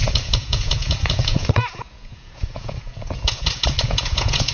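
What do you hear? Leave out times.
Polarstar HPA-powered airsoft rifle firing several quick strings of rapid shots, each shot a sharp click, with short pauses between the strings.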